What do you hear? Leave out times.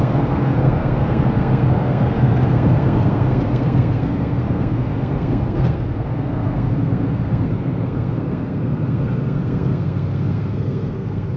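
Steady low rumble of road and engine noise from a moving car, heard from inside the cabin.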